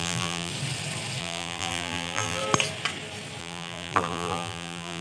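Crushed garlic sizzling in very hot vegetable oil, the sizzle slowly dying down. A few light metallic clinks of a spoon come about halfway through, and one more near the end.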